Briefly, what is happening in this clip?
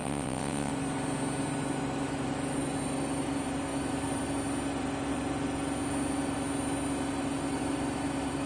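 Candy front-loading washing machine in a high-speed spin, set to 1600 rpm: a steady hum and whine from the motor and spinning drum.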